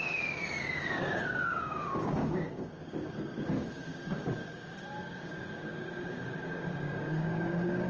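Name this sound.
electric train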